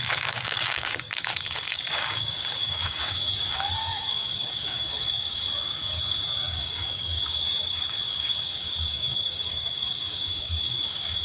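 A few seconds of crinkly rustling and clicking as the kneaded fishing bait is packed into its container. Then a steady, high-pitched drone of insects from the streamside vegetation, holding several constant shrill tones.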